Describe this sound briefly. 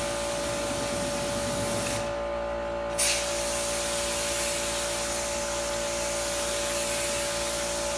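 Gravity-feed spray gun hissing as it sprays finish.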